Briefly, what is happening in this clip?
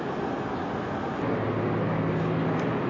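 A steady rushing noise.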